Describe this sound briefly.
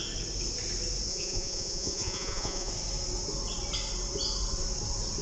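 Dry-erase marker writing on a whiteboard: a series of short, high squeaks and scratches as each letter is stroked, over a steady high hiss.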